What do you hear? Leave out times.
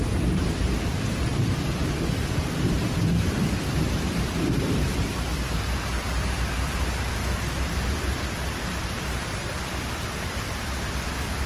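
Heavy rain pouring steadily.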